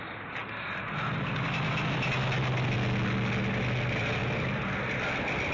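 Motorized bicycle's small two-stroke engine revving up about half a second in, then running loud at a steady pitch as the bike gets under way.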